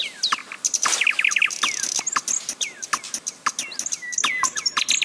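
Birds chirping: many short calls sweeping downward in pitch, a few every second, with a quick rattling trill about a second in.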